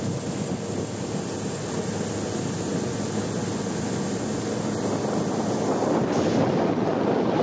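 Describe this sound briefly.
Long-tail boat under way.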